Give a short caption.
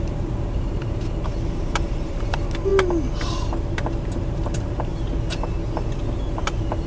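Car engine idling, heard from inside the cabin, cut into several short pieces with brief gaps.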